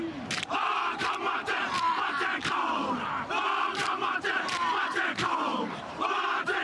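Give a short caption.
A rugby team performing a haka: a group of men shouting and chanting the Māori war cry in unison, with frequent sharp slaps and stamps.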